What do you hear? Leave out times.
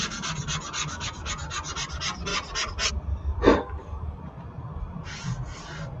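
Fine-grit sandpaper rubbing over spackle filler on a foam RC airplane wing.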